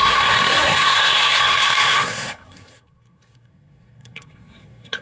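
Cordless reciprocating saw cutting through the steel exhaust pipe at the muffler, running loud and steady, then stopping about two seconds in.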